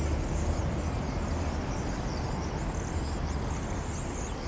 Berlin Dresdener Str, Waldemarstr. - starlings on construction cranes
100s of starlings on the cranes, from another perspective, a few steps back. also sounds from the surrounding houses, saturday early evening.